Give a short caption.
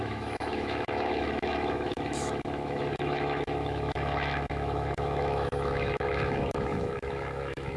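A steady engine drone whose pitch drifts slowly up and down.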